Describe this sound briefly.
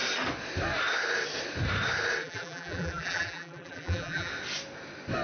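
A man breathing hard in loud, ragged gasps, each breath in and out following closely on the last.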